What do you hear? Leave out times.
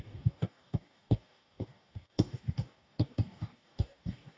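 A stylus tapping and scratching on a tablet screen while handwriting.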